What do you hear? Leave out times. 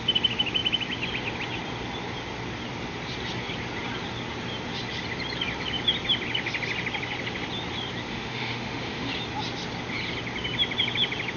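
Wild birds calling.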